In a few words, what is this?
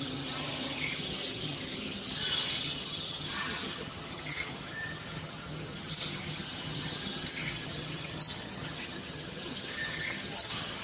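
bird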